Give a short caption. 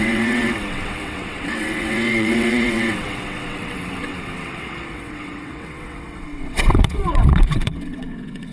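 Voices shouting and calling out over an outdoor football pitch.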